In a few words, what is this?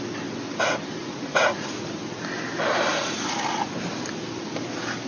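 marker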